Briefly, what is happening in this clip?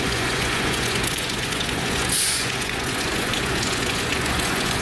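Tour coaches' diesel engines idling, a low steady rumble under the hiss of rain on wet pavement, slowly growing louder.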